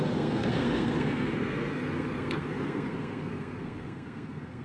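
Heavy truck passing on the road, its engine and tyres a steady low rumble that slowly fades as it drives away, with two short clicks in the first few seconds.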